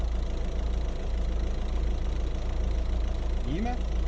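Citroën C4 Picasso's 115 hp 1.6 HDi four-cylinder turbodiesel idling steadily, heard from over the open engine bay; it runs nicely and evenly.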